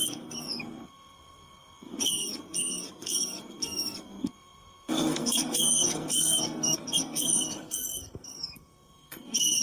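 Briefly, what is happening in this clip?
Small rodent squeaking.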